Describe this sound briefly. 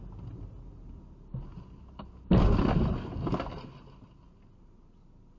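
A car collision heard from inside the car: one sudden loud crash of an SUV striking the front of the car.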